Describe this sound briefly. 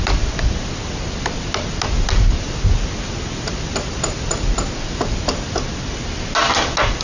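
Light metallic clicks and taps in small, irregular clusters: pliers working a cotter pin on a hydraulic floor jack.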